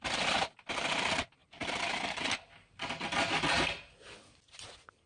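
Hacksaw blade cutting through the brittle plastic end cap of a T8 LED tube, in four sawing strokes about a second apart, stopping about four seconds in.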